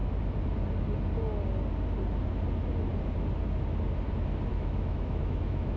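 Light aircraft's propeller engine droning steadily, heard from inside the cockpit in flight.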